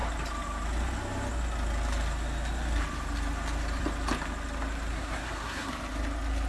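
Car engine running with a steady low rumble and a few faint clicks.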